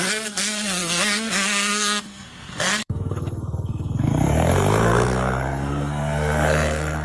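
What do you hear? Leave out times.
Dirt bike engines revving.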